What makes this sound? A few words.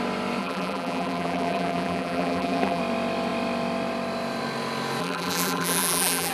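air hose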